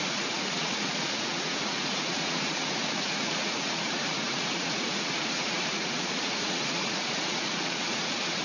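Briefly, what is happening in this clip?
Waterfall pouring over a rock ledge into a pool: a steady, even rush of falling water with no change in level.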